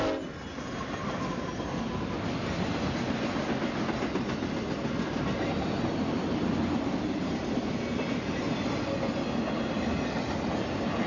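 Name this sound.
freight train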